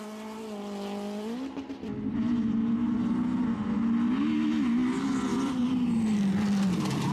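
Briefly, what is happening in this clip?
Honda Civic rally car driven hard on a loose gravel stage: the engine revs up and down again and again with throttle and gear changes, pitch falling and climbing through the corners.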